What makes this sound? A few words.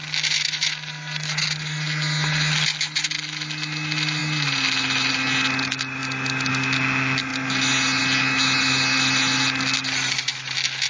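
RC airboat motor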